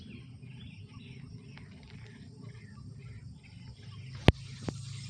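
Small birds chirping over a quiet rural background. A single sharp, loud click comes about four and a half seconds in, with a fainter click half a second later.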